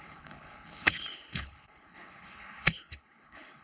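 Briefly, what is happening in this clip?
Cold Steel pole axe struck hard against a steel post: a few sharp, ringing impacts.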